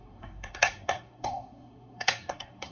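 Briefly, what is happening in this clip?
A quick irregular run of light clicks and taps from a magnetic charging cable's connector being handled.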